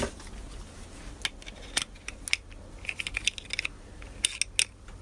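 Steel pliers gripping and turning a nut and washer on a bolt through an expandable rubber drum: a scatter of sharp, irregular metal clicks and small scrapes, with a quick run of clicks a little past halfway.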